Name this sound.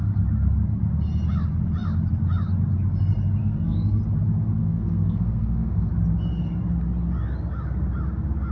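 bird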